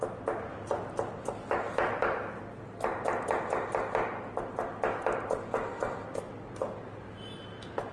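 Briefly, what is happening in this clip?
Chef's knife chopping a red onion on a plastic cutting board.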